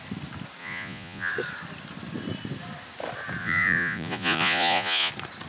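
Crows cawing, a few short harsh caws a second or two apart, with a louder burst of rustling noise about four and a half seconds in.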